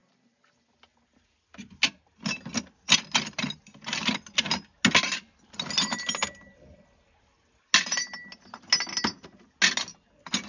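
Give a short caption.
Scrap cast-aluminium parts clattering and clinking against each other as a hand rummages through them in a plastic box.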